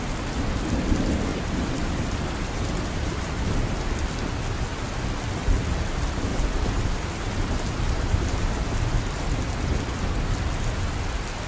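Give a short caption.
Heavy rain falling steadily.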